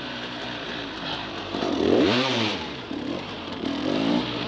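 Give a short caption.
KTM enduro dirt bike engine revving up and down in repeated throttle blips as the bike creeps over rocky ground at walking pace.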